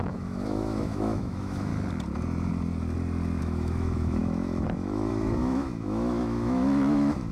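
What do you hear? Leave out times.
Motocross bike engine revving up and dropping back over and over as the rider accelerates, shifts and backs off along the track.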